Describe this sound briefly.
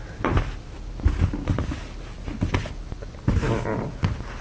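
A cat pawing and scrambling on a blanket-covered sofa: scattered soft thumps and fabric rustling.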